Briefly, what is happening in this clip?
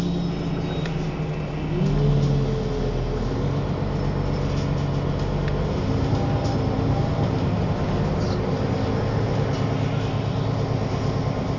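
Mercedes-Benz Citaro G (O 530 G) articulated bus heard from on board, its diesel engine and ZF automatic gearbox under way.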